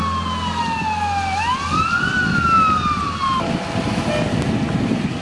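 Emergency vehicle siren wailing: its pitch slides slowly down, swoops back up about one and a half seconds in, then falls again until it cuts off abruptly a little before three and a half seconds in. A low rumble of traffic and engines runs underneath and carries on after the siren stops.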